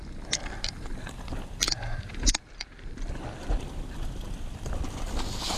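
Bicycle ride over a rough trail: wind buffeting the microphone, with scattered rattles and knocks from the bike, and a brief rush of noise near the end.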